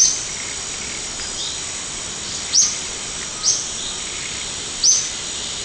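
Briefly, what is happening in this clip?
Forest ambience: a steady high-pitched insect drone.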